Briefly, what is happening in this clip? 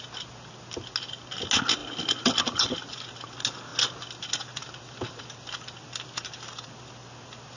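Plastic parts and ratchet joints of a Transformers War for Cybertron Springer figure clicking and tapping as it is transformed by hand.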